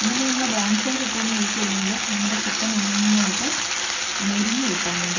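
Chicken pieces sizzling in a creamy sauce in a nonstick frying pan, a steady sizzle with a spatula stirring through the sauce. A low hum that wavers in pitch runs underneath.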